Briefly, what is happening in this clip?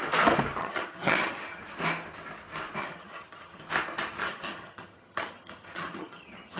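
Clattering and scraping of a sheet-metal fluorescent light housing as the old wiring is pulled out of its channel by hand.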